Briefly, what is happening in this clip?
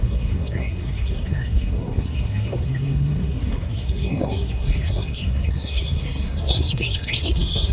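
Western meadowlarks singing and calling on and off over a steady low rural background.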